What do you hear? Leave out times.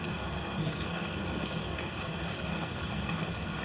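Khaja pastries deep-frying in hot oil in a kadhai over a medium flame: a steady, soft sizzle.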